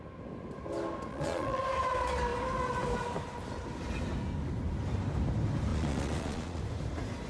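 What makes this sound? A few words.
train horn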